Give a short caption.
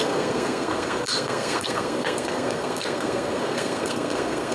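Soft chewing and mouth sounds of someone eating a chocolate-covered strawberry.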